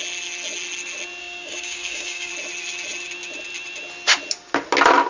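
Small cordless rotary tool spinning a sanding drum with a steady high whine, smoothing the sharp edge and rough surface of a 3D-printed plastic snap hook. The whine stops about four and a half seconds in, followed by a few sharp clicks and a short burst of noise.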